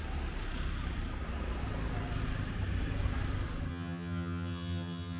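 City street traffic: a motor vehicle's engine rumble and road noise, swelling as it passes close about three seconds in.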